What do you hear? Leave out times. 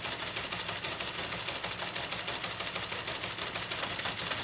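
Lorenz Lo15 teleprinter printing from punched tape: a steady, rapid clatter of type strikes as it types out lines of text on its paper roll.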